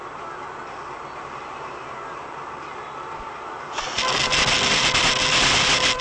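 Steady road and tyre noise of a car moving at motorway speed, as picked up inside the cabin. About four seconds in, a much louder, harsh crackling noise starts and lasts to the end, with a faint steady tone under it.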